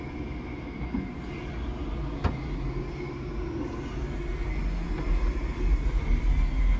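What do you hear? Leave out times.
A 5-ton electric forklift truck driving, heard from inside its cab: a steady low rumble with a faint steady whine.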